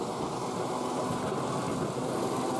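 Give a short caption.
Glasgow Corporation electric tramcar No. 22 running along street track, its steel wheels rumbling on the rails and its motors humming. It grows louder as it draws near.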